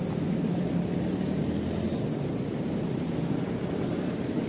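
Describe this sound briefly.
Swift, murky river water rushing steadily past the bank, an even low rush.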